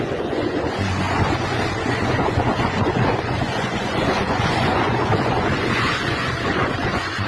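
Tornado-force wind blowing hard across a phone's microphone: heavy, steady wind noise.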